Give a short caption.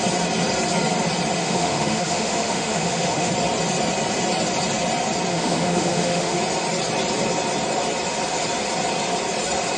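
Steady hum and hiss with a low rumble, the audio of a wrestling match played back on a TV set and picked up off the set by a camera microphone.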